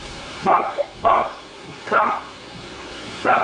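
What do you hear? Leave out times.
Golden retriever puppy barking in short, sharp barks, about six of them in twos and threes, while tied on its leash, kept from the vegetables being cut in front of it.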